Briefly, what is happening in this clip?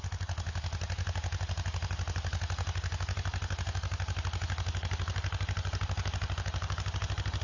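A 1954 John Deere 40's two-cylinder engine running steadily under load while pulling a disc harrow through tilled soil.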